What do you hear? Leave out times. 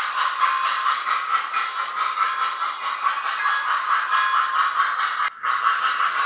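O gauge model train running on three-rail tubular track: a steady, busy rattle of wheels clicking over the rails.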